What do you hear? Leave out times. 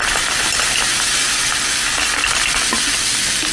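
Freshly poured cola fizzing in a glass mug.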